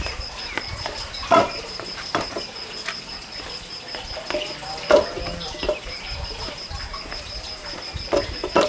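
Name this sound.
wooden training posts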